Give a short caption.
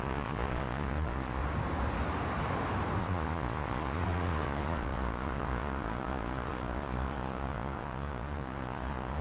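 Steady traffic noise from a busy multi-lane city highway: a continuous rush of cars and buses passing.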